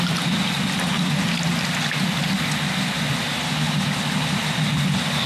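Shallow tidal water trickling and lapping over the mud flat, a steady wash with a low rumbling undertone and small scattered clicks and pops.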